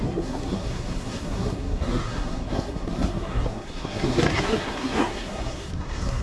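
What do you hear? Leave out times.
Snowboard base and edges scraping and hissing over choppy packed snow, with wind rushing over the microphone.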